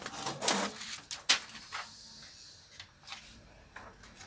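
Irregular clicks, knocks and rubbing of things being handled on a desk, busiest in the first two seconds and then sparser and quieter.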